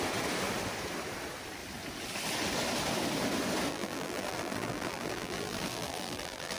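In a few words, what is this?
ocean waves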